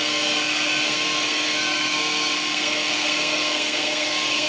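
Steady mechanical hum of indoor pool room machinery: a constant drone of several held tones over an even hiss, with no change throughout.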